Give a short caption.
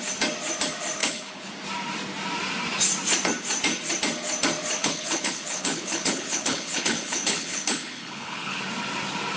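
Open-die power hammer pounding a glowing steel billet in rapid, evenly spaced blows.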